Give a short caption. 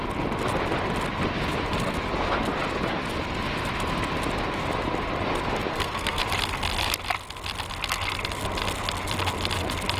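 Riding a cross bike: steady wind rush on the microphone mixed with tyre and road rumble and rattling.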